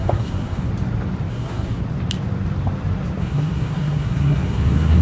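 Street traffic rumbling steadily, with a couple of sharp clicks, the clearest about two seconds in. Near the end a vehicle engine's hum grows louder.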